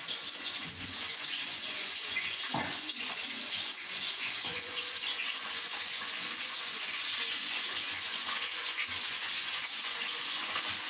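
Sliced onions sizzling in hot oil in a metal pot, frying on a high flame: a steady hiss. A single knock about two and a half seconds in, likely the wooden stirring spoon striking the pot.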